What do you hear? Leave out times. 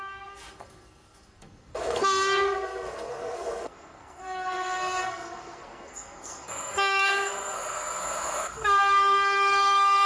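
A run of train horns from several different trains, one after another: short toots and longer blasts, mostly sounding two or more notes together.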